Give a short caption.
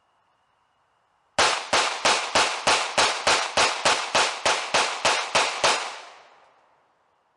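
A single sharp click.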